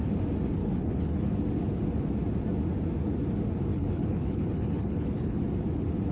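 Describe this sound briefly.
Airbus A320-232's twin IAE V2500 turbofans at takeoff thrust during the takeoff roll, heard from inside the rear cabin.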